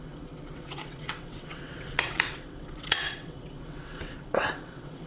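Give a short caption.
Fork and table knife clinking now and then against a plate while cutting into braised pork trotters: a few scattered sharp clicks.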